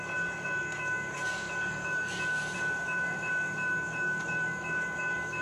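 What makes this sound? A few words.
crossing bell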